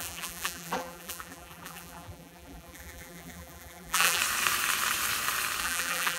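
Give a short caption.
Tempering in hot oil in a small pan: a few sharp crackles and pops.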